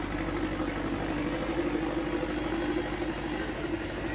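Sonalika DI 750 tractor's diesel engine running hard under heavy load as it drags a sack-weighted disc harrow through sand, a steady labouring drone with an even low pulse.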